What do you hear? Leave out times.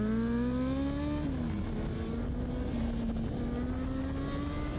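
KTM Duke 390's single-cylinder engine heard from on board at speed, with rushing wind.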